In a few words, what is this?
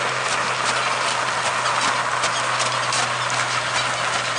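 horse and carriage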